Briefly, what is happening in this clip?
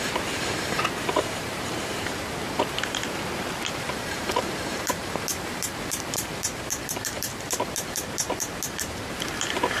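Baitcasting reel's drag clicker ratcheting.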